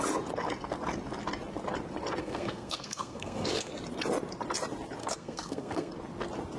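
Close-miked biting and chewing of Korean rice sausage: a quick, irregular run of wet mouth clicks and smacks.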